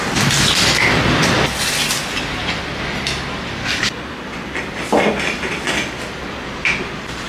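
Glass storage jars with metal lids and paper-foil pouches handled on a wooden table: a scratchy rustle about half a second in, then several separate light clinks and knocks as jars and pouches are picked up and set down.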